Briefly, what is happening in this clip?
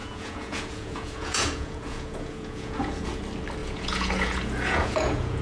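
Steel mixer-grinder jar and its lid clinking.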